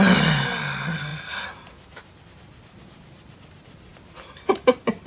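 A long-haired cat being handled on a wooden tabletop: a short wordless vocal sound sliding down in pitch at the start, then faint rubbing of fur, and near the end a quick run of sharp scratchy taps lasting about a second.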